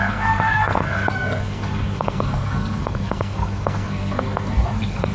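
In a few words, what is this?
rooster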